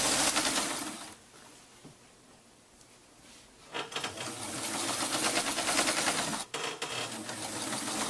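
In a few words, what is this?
sewing machine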